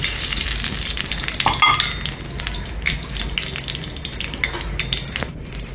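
Hot cooking oil in a kadhai sizzling and crackling, with scattered sharp pops as it heats. A single loud metallic clink rings out about one and a half seconds in.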